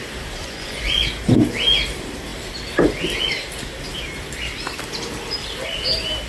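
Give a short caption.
Songbirds chirping and twittering in short calls throughout.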